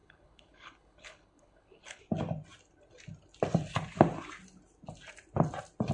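Silicone spatula stirring flour into raw fish paste in a plastic tub: irregular wet squishing and scraping strokes, which grow louder and busier about three and a half seconds in.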